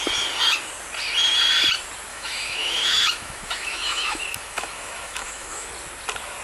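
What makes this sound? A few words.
bird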